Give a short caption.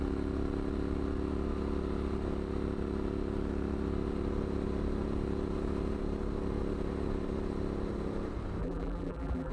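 Yamaha 689 cc parallel-twin motorcycle engine running steadily under way, with wind rush over the microphone.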